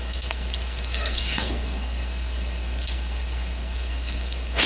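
A few sparse computer mouse clicks, with a short, louder burst of noise just before the end.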